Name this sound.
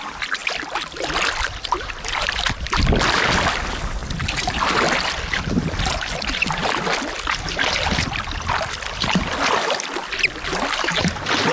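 kayak paddling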